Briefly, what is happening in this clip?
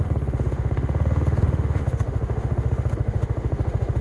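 Motorcycle engine running steadily, a fast even beat of firing pulses with no change in speed.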